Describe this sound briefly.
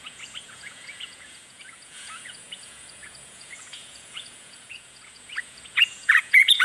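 Olive-winged bulbul singing in four short bursts of quick, bubbly notes, with a single note between the third and fourth.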